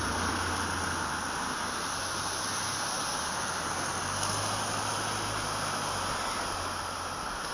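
Steady wash of sea surf, with wind rumbling on the microphone.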